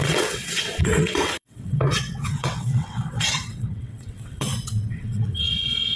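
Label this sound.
spoon and bowl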